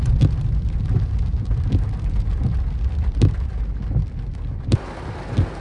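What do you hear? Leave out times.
Steady rain falling, with scattered drops knocking sharply close by over a deep low rumble.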